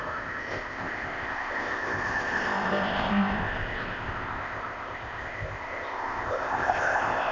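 A motor vehicle passing close by, its engine hum swelling and then fading over a steady rushing noise.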